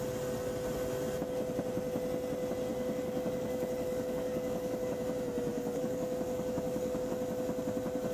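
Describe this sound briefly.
Steady engine drone of an aircraft in flight, heard from on board.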